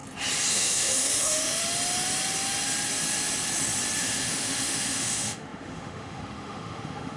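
Homemade axial jet engine spinning up in a loud rush of air: a steady hiss starts about half a second in and cuts off suddenly about five and a half seconds in, while the rotor's whine rises in pitch, then holds steady and carries on faintly after the hiss stops.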